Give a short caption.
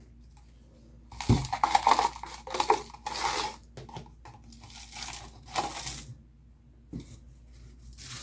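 Crushed glass wet with alcohol ink, poured from one small plastic cup into another and stirred with a wooden stir stick. The gritty scraping comes in several bursts with quiet pauses between them, as the glass is moved back and forth to coat it evenly with the ink.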